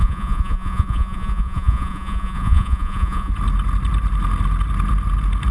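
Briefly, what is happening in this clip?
Kitfox Series 5 light aircraft's engine and propeller running steadily, heard from inside the cockpit: a loud, constant low rumble with a steady high-pitched whine on top.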